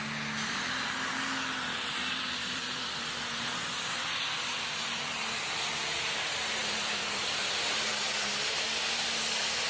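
Diesel pulling tractor running flat out under load as it drags a weight-transfer sled down the pulling track: a steady, loud engine note with a hissing whine over it.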